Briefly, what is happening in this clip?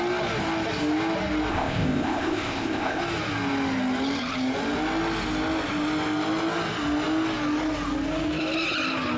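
A car doing a burnout: the engine is held at high revs with the tyres spinning and screeching, its pitch wavering up and down.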